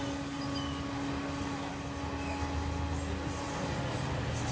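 Passenger train coaches rolling past along the track, a steady rumble of wheels on rails, with motorcycle and scooter engines passing close by on the road.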